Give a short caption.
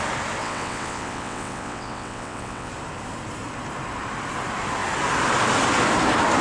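Road traffic: two vehicles passing, each a swell of tyre and engine noise that rises and fades.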